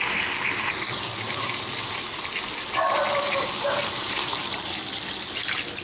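Water poured into a hot pan of fish frying in spiced masala, in two pours, about two and a half and about five and a half seconds in, over a faint sizzle. This adds the water for the curry's gravy after the masala-coated fish has been fried.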